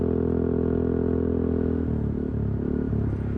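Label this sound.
scooter exhaust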